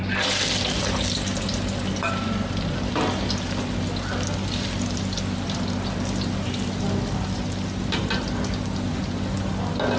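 Whole raw cashew nuts tipped into hot oil in a steel wok: a sudden burst of sizzling about half a second in, settling into a steady frying fizz as the heat drives moisture out of the nuts. A metal spatula stirs them, with a few sharp clinks against the wok.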